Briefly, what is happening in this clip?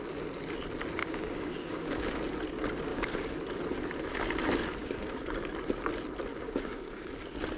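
Steady rushing and rumbling of wind over the microphone and tyres rolling while riding along.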